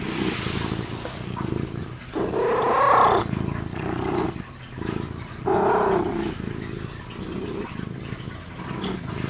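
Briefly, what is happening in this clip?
Long-haired cat purring close up against the body.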